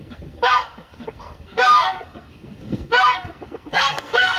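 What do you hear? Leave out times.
Muscovy duck pecking and nibbling at a rubber Croc clog, heard as scattered sharp clicks, while poultry give repeated short honking calls.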